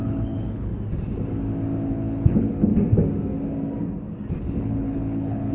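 Vertical packaging machine running: a steady motor hum, with a short cluster of clacks from each bagging cycle about every three and a half seconds, heard about two and a half seconds in and again near the end.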